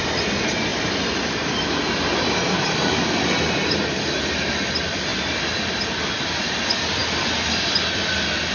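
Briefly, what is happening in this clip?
Freight train of tank cars rolling past, steel wheels running on the rails in a steady rumble.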